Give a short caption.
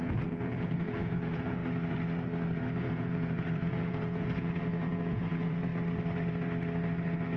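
Speedboat's outboard motor running steadily at high speed, a constant-pitch drone heard from aboard, over the rush of water along the hull.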